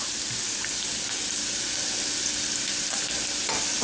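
Chopped garlic sizzling steadily in hot oil in a nonstick pan, with a few short knocks and scrapes from a wooden spatula stirring it.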